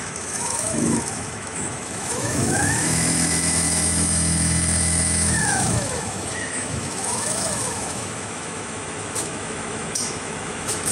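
Richpeace 360° rotating-head automatic sewing machine running, its drive motors whining up and down in pitch as the sewing head moves across the frame. A long rising whine is held for about three seconds in the middle and then falls away, and a few sharp clicks come near the end.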